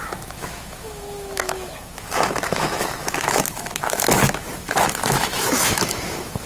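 Plastic packet crinkling in irregular bursts as raisins are shaken out of it into a hand, loudest a little past the middle.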